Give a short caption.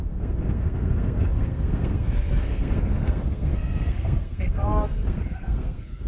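Small FPV racing quadcopter in flight, its motors whining in runs that rise and fall in pitch with the throttle, under heavy wind buffeting on the microphone.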